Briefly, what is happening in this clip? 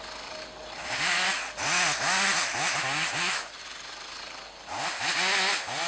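Stihl MS 180 C two-stroke chainsaw cutting branches.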